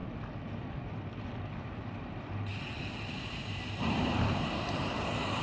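Steady wind and rolling noise of a road bike on a paved path, swelling louder about three and a half seconds in as a motor vehicle passes on the road alongside.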